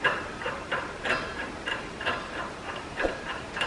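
Brass gas regulator being threaded by hand onto a shielding-gas cylinder valve, its fitting giving a run of light clicks about two a second.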